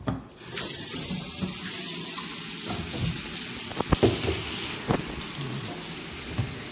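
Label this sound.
water tap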